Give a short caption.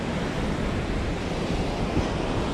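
Ocean surf breaking and washing up on a sandy beach, a steady rush of waves, with wind buffeting the microphone.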